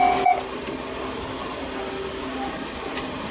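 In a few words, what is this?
crossing alarm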